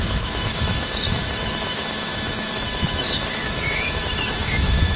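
Distant low rumble of a Peppercorn A1 Pacific steam locomotive and its train crossing a long bridge, swelling louder near the end. Small birds chirp over it in short high notes repeated about three times a second.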